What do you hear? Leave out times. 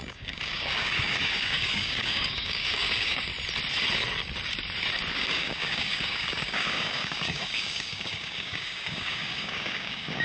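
Dry, frozen snow crunching and scraping under feet or sled runners.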